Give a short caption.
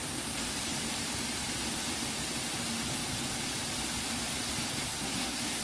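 Waterfall pouring into a pool: a steady rush of falling water.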